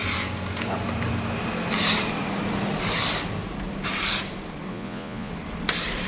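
A D2-steel Bowie knife slicing through sheets of printer paper as a sharpness test: about five short slicing swishes, with the paper rustling in the hand between cuts.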